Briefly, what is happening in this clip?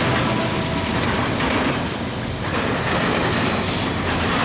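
Norfolk Southern double-stack intermodal train passing close by.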